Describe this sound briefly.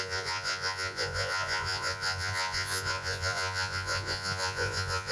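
Steam locomotive working hard as it leaves a tunnel.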